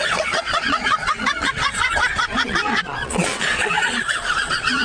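Laughter from several voices overlapping, running without a break.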